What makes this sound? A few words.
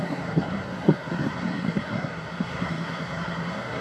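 tractor engine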